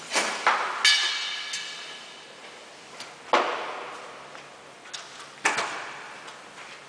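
Construction work: about five sharp bangs and clanks at irregular intervals, each echoing in a large atrium. One bang about a second in rings with a metallic tone.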